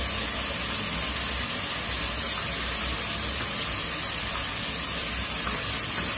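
Onion, garlic and tomato masala paste with turmeric and chilli powder frying in oil in a steel wok, giving a steady, even sizzle.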